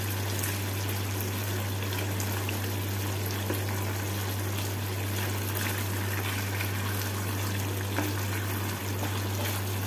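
Thick chicken gravy simmering in a nonstick frying pan while a spatula stirs and turns the chicken leg pieces through it, a steady bubbling hiss with a few faint scrapes. A steady low hum runs underneath.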